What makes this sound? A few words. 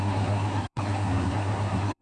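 hum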